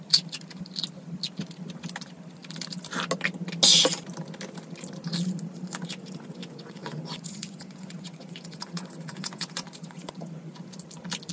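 Close-up eating sounds of a person chewing soft pastries (a fish-shaped bungeoppang and a pan-fried hotteok): many small wet mouth clicks and smacks. One brief, louder crackly noise comes about three and a half seconds in.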